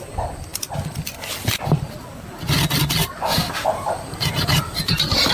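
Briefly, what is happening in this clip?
Pencil scratching across a pine block as lines are drawn against a steel rule, with sharp clicks and knocks as the rule and square are handled and set down on the wooden bench.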